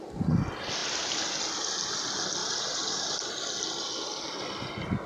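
Rushing water of a small waterfall, a steady hiss that comes in suddenly about half a second in and fades away near the end. A low thump comes just before it, and a brief sharp click comes midway.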